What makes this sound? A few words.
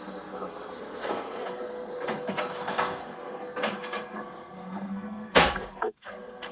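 copier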